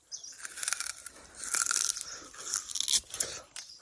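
Sugarcane being bitten, torn and chewed: irregular crunches and cracks, with a sharp crack about three seconds in.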